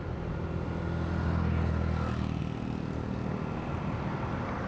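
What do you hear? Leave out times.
Passenger train coaches rolling past: a steady rumble and rattle of wheels on the rails.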